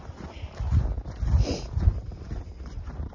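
Footsteps of a person walking over snow-covered, frozen pasture ground, irregular and getting louder about half a second in.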